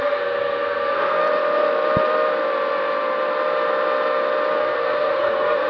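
Steady whine of a 5-inch FPV quadcopter's electric motors and propellers, picked up by the camera on board, holding an even pitch in level cruising flight. There is one faint click about two seconds in.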